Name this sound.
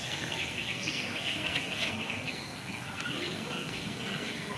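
animal calls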